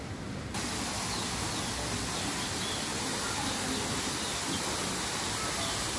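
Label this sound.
hiss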